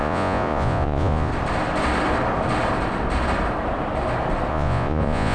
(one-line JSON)
{"title": "Pl. de la Gare, Précy-sur-Oise, France - Pont de Précy 2", "date": "2022-01-07 17:38:00", "description": "Passage of cars on the bridge, recorded from under the bridge with Roland R-07+CS-10EM.", "latitude": "49.20", "longitude": "2.38", "altitude": "26", "timezone": "Europe/Paris"}